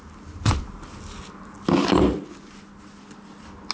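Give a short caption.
Hand-stitching the edge of a knotted rug: a needle gripped with pliers is pulled through the edge and the thread drawn after it, giving scattered rustles, scrapes and small clicks.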